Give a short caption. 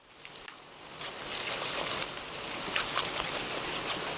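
White spatula stirring wet cookie batter, eggs and vanilla being worked into creamed butter and sugar, in a stainless steel bowl: rapid, uneven scraping strokes against the metal.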